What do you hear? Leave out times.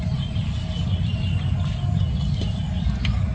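Outdoor background.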